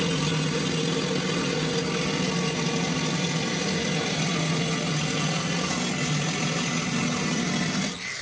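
Angle grinder fitted with a diamond core bit boring a round hole through ceramic tile, its motor running at a steady pitch under load with the bit grinding against the tile. The steady tone breaks off about eight seconds in.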